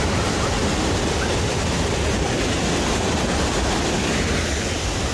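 Waterfall's white water rushing down a steep rock slope, a steady, even rush of noise.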